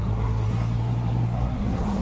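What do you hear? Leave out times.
Light cargo truck's engine running, heard from inside the cab while creeping through city traffic.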